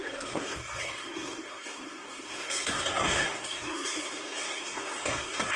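A spoon scraping and clinking against a cooking pot and a plate as curry is dished out, in irregular knocks and scrapes, busiest about halfway through and near the end.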